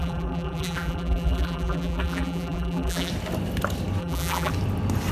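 Raw chicken wings being mixed by hand in their marinade: scattered wet squelches and light clicks over a steady low hum.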